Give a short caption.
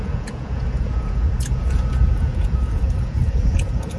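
Wind buffeting the microphone: an uneven low rumble that rises and falls, with a few faint clicks.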